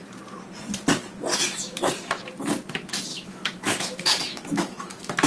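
Two plastic action figures being clashed together in a mock fight, with rough growl-like fighting noises made by mouth: irregular clacks and bursts, several a second, without a break.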